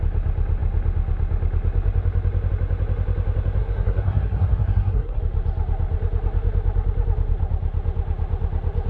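Motorcycle engine running as the bike is ridden, with an even, rapid pulsing beat. About halfway through, its level drops slightly and its note changes.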